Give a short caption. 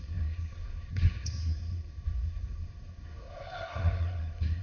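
Basketball bouncing on a hardwood gym floor with players' running feet and short high squeaks, in a large echoing gym.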